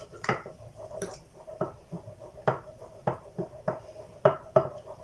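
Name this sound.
stirring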